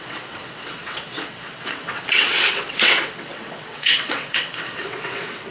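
A plastic drink cup with a straw being picked up and handled: a short rustle, then a sharp click about two and a half seconds in (the loudest sound), followed by two smaller clicks. Soft small ticks from eating come before it.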